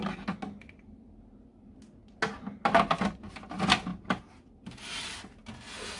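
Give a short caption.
Clicks and clatter of the plastic handset of a Darth Vader novelty telephone being handled on its helmet cradle, in two bursts.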